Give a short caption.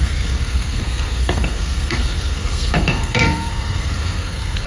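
Minced meat sauce frying and sizzling in a metal pan over a wood fire as it is stirred with a wooden spoon.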